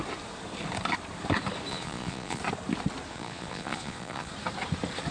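Spotted hyenas feeding on a giraffe carcass: irregular sharp cracks and crunches as they chew and tear at bone and meat.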